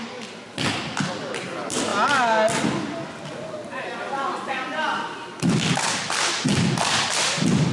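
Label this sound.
stomping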